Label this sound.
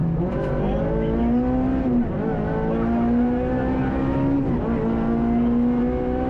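car engine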